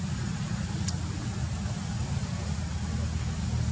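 A steady low rumble with a faint hiss above it and one faint tick about a second in.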